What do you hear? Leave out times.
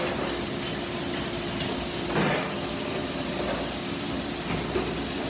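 Commercial kitchen dishwashing.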